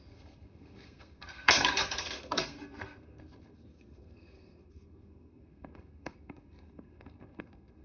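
Thin clear plastic tub being handled: a sudden crackle of plastic lasting about a second, then a few light clicks and taps later on.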